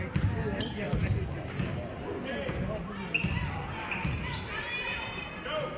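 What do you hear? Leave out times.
A basketball being dribbled on a hardwood gym floor, repeated bounces echoing in a large gym.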